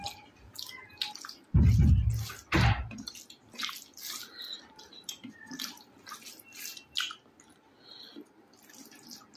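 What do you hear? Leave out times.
Close-miked wet eating sounds of rice and chicken curry being chewed: scattered smacks, squelches and clicks.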